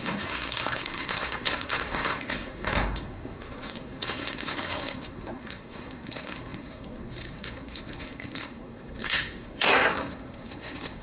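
Plastic packaging of a motorcycle parts kit crinkling and rustling as it is handled and opened, in stretches, with two louder sudden crackles near the end.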